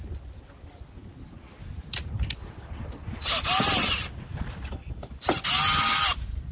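Cordless drill-driver running in two short bursts about two seconds apart, each spinning up and winding down, as it backs out the screws holding an old cart's seat. Two sharp clicks come a little before the first burst.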